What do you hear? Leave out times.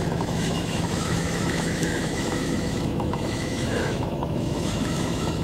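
A steady low motor hum over a background hiss.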